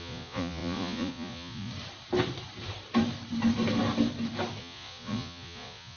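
Diced potatoes sizzling faintly in a non-stick frying pan as a spatula stirs them, with a sharper scrape against the pan every second or so.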